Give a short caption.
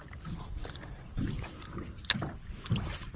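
Low, uneven rumble of wind on the microphone and small waves slapping the hull of a drifting boat, with a few sharp clicks and knocks of fishing tackle being handled, the outboard off.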